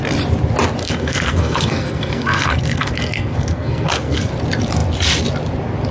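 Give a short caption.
Gloved hands working apart a plant's root ball of potting soil and roots: irregular crunching and crackling as the roots tear and the soil breaks up, with a few sharper cracks.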